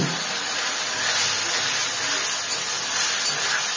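Ground ginger, garlic and chilli masala paste, loosened with a splash of water, sizzling steadily in a kadhai as it fries, with a brief knock at the very start.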